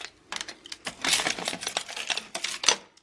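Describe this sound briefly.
Keys jangling on a keyring and clicking in the lock of a metal post office box, a quick run of clinks and rattles, as the small box door is unlocked and swung open.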